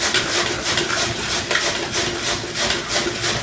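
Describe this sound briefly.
White cabbage rubbed fast up and down a flat hand grater, a faint continuous run of rasping scrapes. The scraping stops for a moment several times.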